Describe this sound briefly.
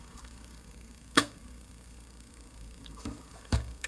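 Small mechanical clicks from a Rolleiflex Standard twin-lens reflex camera being worked by hand at its winding crank and body.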